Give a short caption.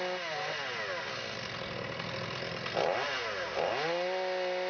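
Stihl MS 210 two-stroke chainsaw cutting through a log at full throttle, its engine pulled down to a steady pitch under load. Several times the revs dip and climb back up.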